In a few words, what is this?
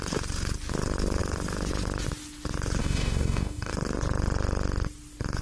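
cat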